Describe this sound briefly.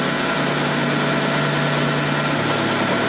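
Stationary edge belt sander and dust extraction running while a clamped block of wood samples is sanded against the belt. A steady noise with several steady whines.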